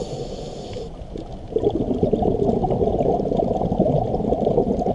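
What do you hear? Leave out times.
A scuba diver breathing through a regulator underwater.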